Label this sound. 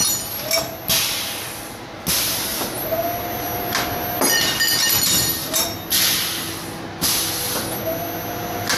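bending machine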